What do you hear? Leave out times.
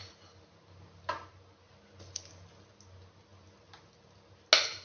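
A spatula scraping and knocking against a glass mixing bowl while batter is scraped out into a loaf pan: a series of sharp clicks and knocks at irregular intervals.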